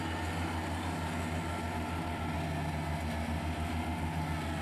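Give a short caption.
Kubota B2710 compact tractor's three-cylinder diesel engine running steadily while driving its 72-inch belly mower deck through grass. The pitch dips briefly and recovers late on.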